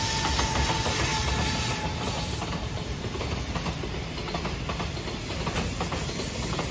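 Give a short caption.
Container freight train passing close by.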